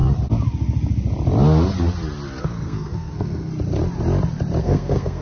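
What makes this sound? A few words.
motorcycle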